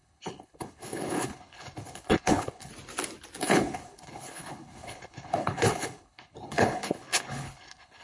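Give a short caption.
Packing paper rustling and crinkling as a cardboard box is unpacked, broken by several sharp clicks and knocks from the handling.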